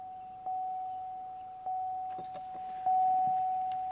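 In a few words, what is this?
car chime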